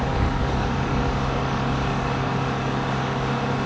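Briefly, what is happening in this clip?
Flight-line ground support equipment running with a steady, unchanging engine hum.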